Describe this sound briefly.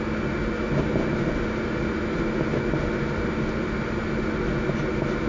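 Pencil scratching on paper in short, light sketching strokes, with small faint ticks as the tip meets the page, over a steady background hiss and hum.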